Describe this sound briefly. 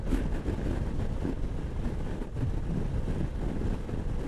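Steady riding noise from a Honda PCX scooter cruising on a wet road: wind and road noise with the engine running beneath.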